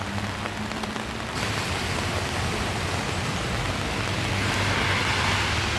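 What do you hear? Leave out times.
Steady rain falling over a flooded, fast-running river, the rain and rushing water blending into one even hiss.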